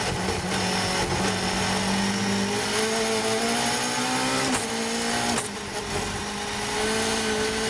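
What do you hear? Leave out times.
Caterham racing car's Cosworth 2.4 four-cylinder engine under racing load, heard from the open cockpit with wind noise. The pitch climbs steadily through each gear and drops sharply at the gear changes and at the lifts for braking, several times over.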